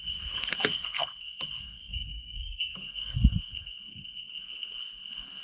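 Brief water splashing about half a second to a second in as a small brook trout is let go from the hand into the lake, with a low knock against the boat a few seconds later. A steady high-pitched drone of evening insects or frogs runs underneath.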